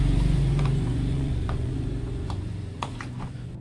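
A low, steady engine-like hum that fades away gradually and is gone near the end, with a few faint clicks over it.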